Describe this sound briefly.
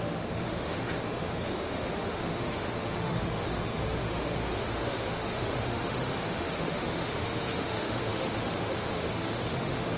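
Steady night ambience: a constant rush of surf with a thin, unbroken high insect trill from crickets over it.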